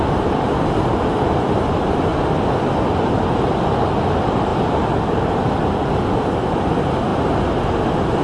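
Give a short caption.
Rough Lake Michigan surf breaking in rows onto the beach: a steady, dense rumble of waves with no lulls.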